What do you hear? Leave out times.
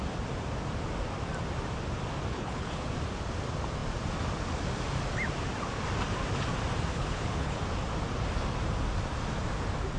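Storm surf breaking on a sandy beach: a continuous, steady rush of rough waves.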